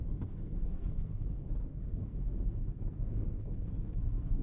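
Ford Ranger FX4 pickup with a 2.0-litre turbo diesel driving over a bumpy grass off-road track: a steady low rumble of engine, tyres and suspension, with a few faint knocks.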